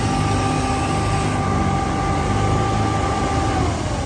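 Hyundai Santa Fe idling with its air-conditioning running: a steady hum with a faint high whine that fades out just before the end.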